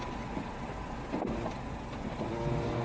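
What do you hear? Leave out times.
Dashcam recording of a car crash on a snowy road.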